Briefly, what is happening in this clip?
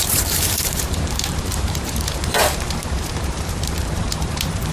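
Burning charcoal crackling, with scattered sharp ticks and small pops over a low steady hum.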